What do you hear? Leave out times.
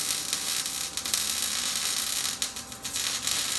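Arc welding on steel square tubing.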